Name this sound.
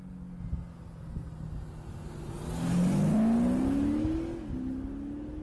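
car engine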